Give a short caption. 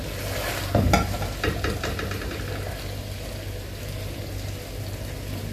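A metal spatula scraping and knocking in a wok as cooked potato slices are scooped out and served onto a plate.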